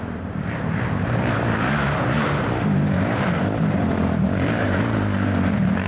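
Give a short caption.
Racing sport quad engines revving hard, the pitch rising and falling with throttle and gear changes as quads ride past on a dirt woods trail.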